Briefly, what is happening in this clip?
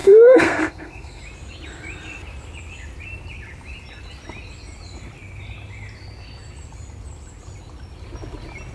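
A man sucking hard on a straw water filter that will not draw, because a rock has blocked its intake.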